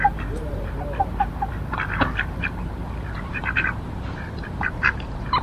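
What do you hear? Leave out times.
Mallard ducks quacking: short calls in scattered clusters of a few at a time.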